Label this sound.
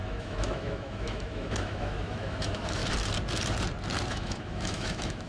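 paper bag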